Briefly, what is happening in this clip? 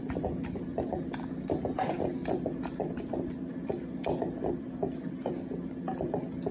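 Wooden pestle pounding cooked vegetables and beef in a wooden mortar.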